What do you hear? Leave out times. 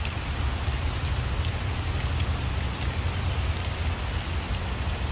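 Steady rain falling.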